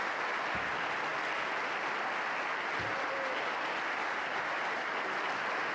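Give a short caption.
Steady applause from a concert audience, joined by orchestra members clapping, continuing unbroken at an even level.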